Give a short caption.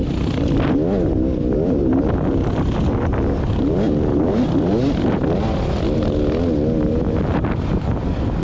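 2016 Beta 300RR dirt bike's two-stroke single-cylinder engine revving hard as the bike is raced, its pitch climbing and dropping over and over.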